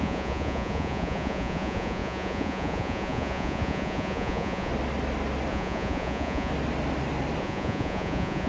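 Steady low drone with a hiss from the Aru Ressha diesel railcar idling at the platform.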